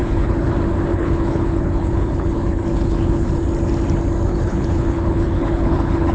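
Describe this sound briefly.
A steady motor drone that holds one pitch, over a low rumble.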